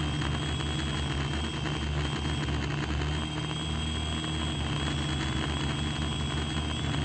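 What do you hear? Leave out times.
Radio-controlled model aircraft's motor running steadily close to the on-board camera, a high whine held at an even pitch over a dense low hum.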